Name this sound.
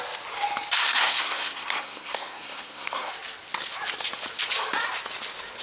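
tennis ball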